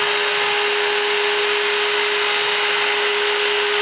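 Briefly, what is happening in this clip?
High-Z S-1000 CNC router's spindle running at about 25,000 rpm while a 0.7 mm engraving bit cuts lettering into a wooden sign: a steady high whine over an even hiss.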